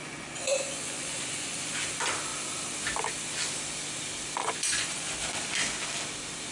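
A few small knocks and clicks of laboratory glassware and a matchbox being handled, the first with a brief glassy ring, then a match struck about four and a half seconds in.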